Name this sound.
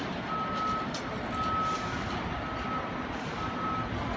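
reverse alarm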